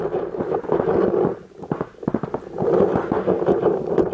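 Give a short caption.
Paintball markers firing in rapid strings throughout.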